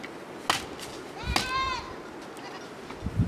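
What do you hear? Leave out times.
Hand sickle chopping into a thin standing branch.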